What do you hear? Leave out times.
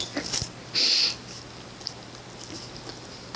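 Corgi snorting and huffing while nudging for more petting.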